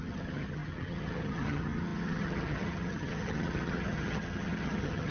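Polaris RZR XP 1000 UTV's parallel-twin engine running hard at race pace. The revs dip and climb back about a second in, then hold steady, over a heavy rumble.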